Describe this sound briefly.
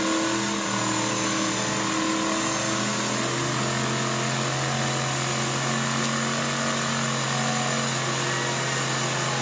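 Modified off-road 4x4's engine revving hard and held at high revs under heavy load as it climbs out of a mud pit, its pitch swinging up and down.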